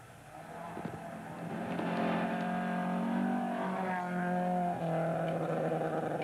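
Rally car engine at high revs, growing loud as the car approaches and passes close, with a short break in the engine note about five seconds in.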